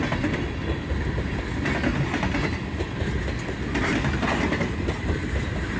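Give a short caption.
Freight train of tank cars rolling past close by, the steel wheels clicking over the rail joints in a repeating rhythm over a steady rumble.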